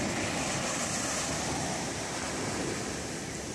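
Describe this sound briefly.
Ocean surf breaking and washing up a sandy beach, the rush of water swelling and fading as each wave comes in and draws back.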